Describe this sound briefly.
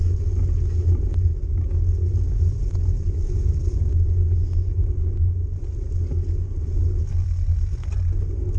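Heavy wind buffeting on a moving camera's microphone, a steady low rumble, mixed with bike tyres rolling over a muddy, leaf-covered trail.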